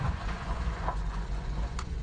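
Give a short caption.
Car driving on a dusty dirt road: a steady low rumble of engine and tyres on loose ground.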